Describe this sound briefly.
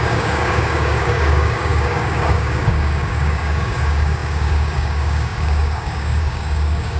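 Kanto Railway KiHa 2300 diesel railcar pulling away from the platform: its diesel engines rev up under load, a faint rising whine joins in, and the wheels run on the rails as it passes and draws away.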